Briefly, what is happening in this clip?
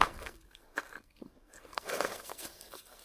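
Irregular crunching, clicks and knocks as a folding e-bike is ridden off-road over rough ground.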